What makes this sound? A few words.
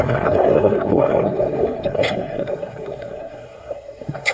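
diver bubbles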